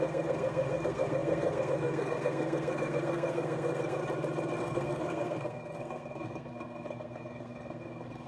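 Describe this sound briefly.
Twist drill in a Millrite mill's spindle cutting through quarter-inch mild steel under a steady plunge with no pecking.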